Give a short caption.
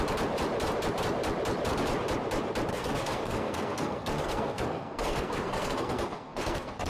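Rifle gunfire from several shooters at once.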